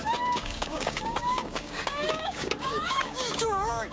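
Frantic shouted voices and high-pitched cries and screams from people running and scrambling into a car.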